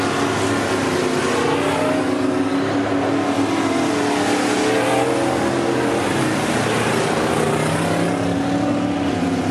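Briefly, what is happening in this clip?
Several V8 dirt-track stock cars racing together, their engines revving up and down through the turns.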